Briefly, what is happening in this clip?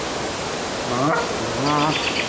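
Canada geese honking.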